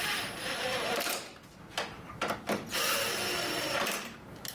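Cordless drill driver running Torx 40 bolts into a UTV door hinge in two runs of about a second each, with several sharp clicks between and after the runs.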